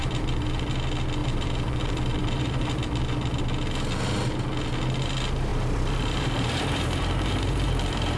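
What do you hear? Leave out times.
Scania CN270UB city bus's diesel engine and drivetrain heard from inside the passenger cabin while the bus drives, a steady low hum with road noise.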